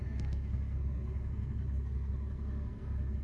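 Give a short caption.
1964½ Ford Mustang engine idling, a steady low rumble heard inside the car's cabin.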